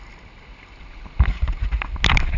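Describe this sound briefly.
Kayak paddle strokes on calm, flat river water: soft splashes and water moving around the hull.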